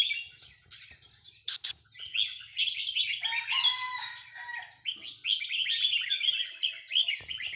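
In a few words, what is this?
red-whiskered bulbul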